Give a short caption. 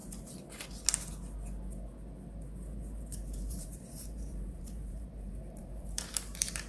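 Colour paper being folded and creased by hand: faint crackles and sharp paper ticks at irregular moments as folds are pressed flat, with the paper rustling and sliding on the table.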